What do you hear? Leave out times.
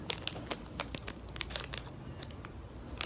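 Plastic wrapper of a polvorón cookie crinkling and tearing as it is unwrapped by hand.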